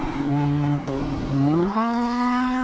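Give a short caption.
Car engines at speed, heard from inside the cabin: a steady engine drone.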